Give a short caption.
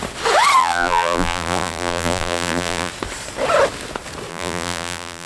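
Heavy canvas tent being handled while it is taken down: irregular rustling and crinkling of the fabric.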